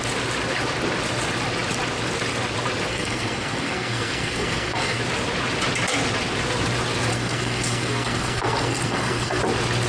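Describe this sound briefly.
Chicken frying in hot oil: a steady sizzling hiss, broken by a few sharp knocks.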